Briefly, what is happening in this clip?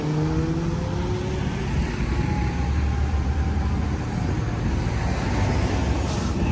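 Road traffic.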